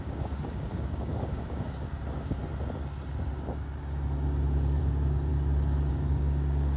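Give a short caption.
Heking HK150SD amphibious excavator's diesel engine running as the machine works.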